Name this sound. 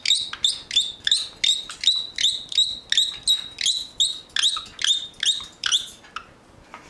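parrot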